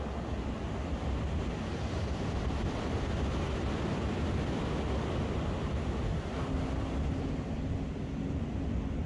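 Ocean surf washing onto the beach, a steady rush that swells around the middle, with wind. A faint low steady hum comes in past the middle and fades near the end.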